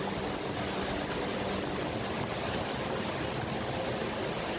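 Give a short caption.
Waterfall's falling water, a loud steady rush with no break.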